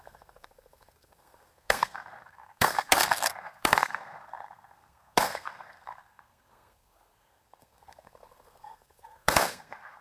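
Shotguns firing at a flushed pheasant: a rapid volley of about six shots between one and a half and five and a half seconds in, then a single shot near the end.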